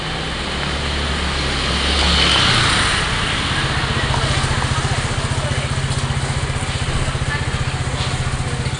Daya Rd., Daya Dist., Taichung City - walking in the traditional market
traditional market, traffic sound, vendors peddling, Traditional market area, Binaural recordings, Sony PCM D100+ Soundman OKM II
Daya District, Taichung City, Taiwan, 19 September 2017, 12:18